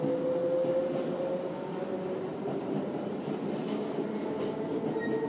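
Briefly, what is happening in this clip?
Z6400 suburban electric train running, with a steady rumble and the whine of its electric traction motors rising slowly in pitch as it gathers speed.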